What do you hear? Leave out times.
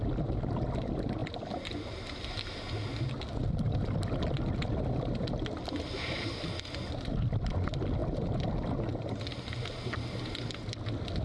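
Scuba diver breathing through a regulator: a short hissing inhale.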